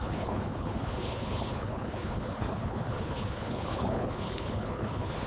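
Hot oil sizzling softly and steadily in a cast-iron kadai as garlic cloves and whole spices fry, with a few faint pops.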